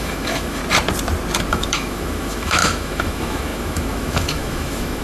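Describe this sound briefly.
Scattered light clicks and taps of small laptop screws being picked from a loose pile and set into a Dell Latitude E6540's opened base, about ten at irregular intervals.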